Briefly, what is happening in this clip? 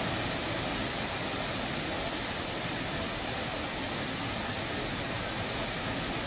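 Large waterfall pouring into a pool: a loud, steady rush of falling water with no breaks.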